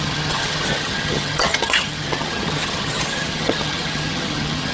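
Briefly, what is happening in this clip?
Sharp wooden knocks, about a dozen at uneven intervals, as wooden tripod-support pieces are set in place and tapped.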